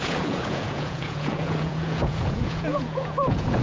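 Wind buffeting the microphone over rushing, choppy water as a canoe is paddled through the standing waves of a tidal bore, with a few low thumps and a steady low hum underneath. A brief voice-like call near the end.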